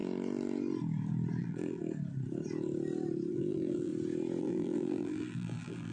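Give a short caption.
Motorcycle engine running with its revs rising and falling, easing off briefly a few times.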